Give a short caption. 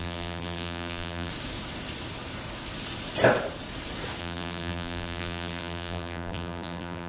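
Dishes clattering as they are carried to and set down in a kitchen sink.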